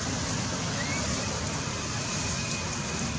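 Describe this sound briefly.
Steady low rumbling background noise.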